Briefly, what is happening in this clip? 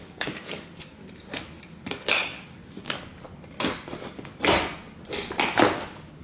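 Thin sheet tin of a vintage toy car crunching, crumpling and scraping under heavy lug-soled combat boots, in many irregular stomps and grinds with loose metal pieces clinking.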